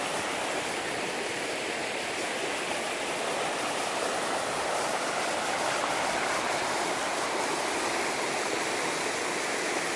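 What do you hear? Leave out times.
River rapids: white water rushing steadily over rocks and ledges, a continuous roar of churning water.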